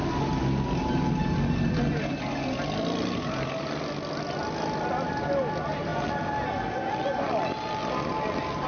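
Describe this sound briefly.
Several Heritage F2 stock cars with Ford side-valve engines racing together, their engines revving up and down in pitch as they come past and away through the corners.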